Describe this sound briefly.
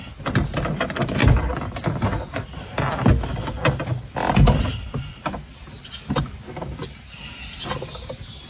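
Plastic retaining clips of a Suzuki Celerio's silver dashboard trim panel snapping loose as the trim is pried off by hand: a series of sharp clicks.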